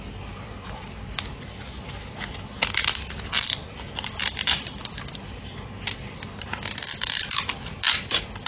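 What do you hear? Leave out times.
Plastic packaging of a toy surprise ball being torn open and crinkled by hand, in short bursts with pauses between.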